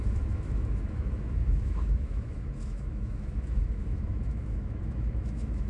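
Steady low rumble of a car driving along at road speed, heard from inside the cabin: engine and tyre noise.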